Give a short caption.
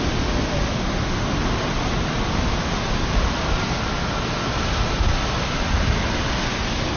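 Strong cyclone wind with rain: a steady rushing noise that holds even throughout.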